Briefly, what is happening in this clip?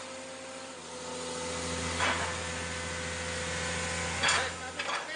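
Komatsu PC130 excavator running, its diesel engine swelling and easing in waves as the hydraulics open, close and rotate the log grapple, with a steady whine. About a dozen sharp metallic knocks and clanks from the grapple and its mounting come at irregular intervals.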